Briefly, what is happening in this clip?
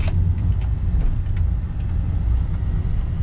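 A Honda N-VAN's 660 cc three-cylinder engine and road noise, heard from inside the cabin as the van pulls away and drives on a six-speed manual: a steady low rumble with the engine note rising and falling a few times through the gears. Scattered light clicks and knocks are heard over it.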